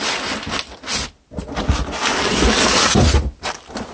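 Clear plastic packaging rustling and crinkling, with cardboard scraping, as a desktop computer is pulled out of its shipping box. A thump near the end.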